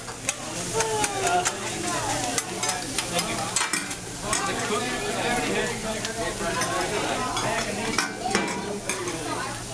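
Fried rice sizzling on a hot steel teppanyaki griddle, a steady frying hiss, with scattered sharp metallic clicks of utensils on the steel, several close together near the end.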